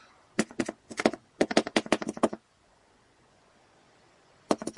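Sharp clicks and taps of the tablet's hard plastic parts being handled: a quick flurry for about two seconds from just over half a second in, then a short cluster near the end.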